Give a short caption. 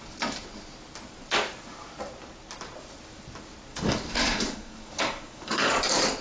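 Scattered knocks and clatters as a flat-screen LCD TV is handled and moved on a wooden table.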